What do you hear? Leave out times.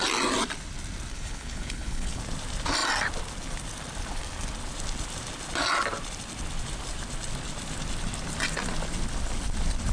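Whole beef leg frying in a wide pan of thick pepper gravy, with a metal ladle stirring and scraping the pan.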